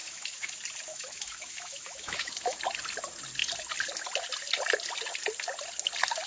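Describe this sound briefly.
Running water with trickling and splashing.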